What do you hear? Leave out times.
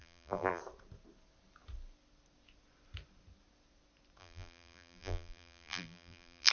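Oracle card deck shuffled by hand: scattered soft snaps and taps of the cards.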